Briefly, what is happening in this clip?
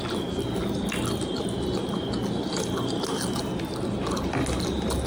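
Close-up eating sounds: a mouthful of chicken biryani being chewed, with scattered sharp clicks from the mouth and from the hand working the rice.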